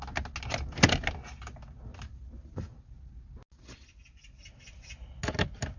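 Scattered light plastic clicks and rattles from a Kia New Morning's heater main link (the air-direction mode-door lever) being worked by hand. The lever has come off its pin and catches. There is a sharper click about half a second in and a cluster of clicks near the end.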